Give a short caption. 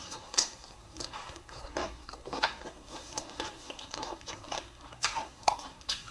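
Raw green mango being bitten and chewed close to the microphone: crisp, irregular crunches and wet chewing.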